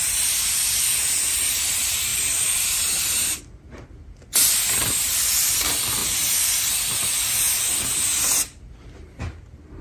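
Aerosol spray can hissing in two long sprays, about three and a half and four seconds long, with a short break of about a second between them, then it stops.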